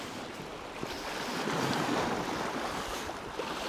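Sea surf washing and splashing against the rocks at the water's edge, with wind on the microphone; the wash swells about halfway through.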